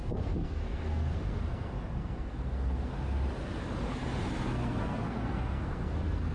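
City street traffic: vehicle engines running, with a car passing by about four seconds in.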